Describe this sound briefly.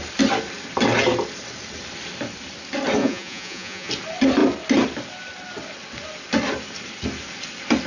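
A spatula scraping and knocking against a frying pan in irregular bursts, stirring a salted-squid stir-fry that sizzles steadily in oil and a little water.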